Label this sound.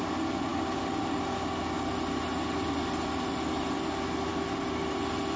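metal baler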